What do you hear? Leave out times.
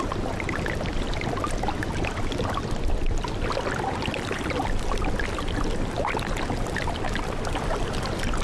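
Flowing, splashing water running steadily, with many small irregular splashes and a few louder swells.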